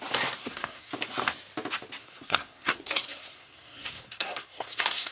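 Old solid copper house wire being twisted and ripped out of its cable sheath by hand: a run of irregular scrapes, crackles and clinks, loudest at the start.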